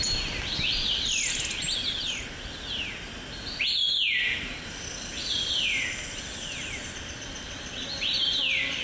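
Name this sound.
songbird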